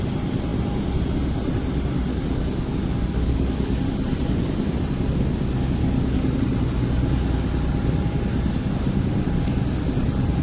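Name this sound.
airport apron noise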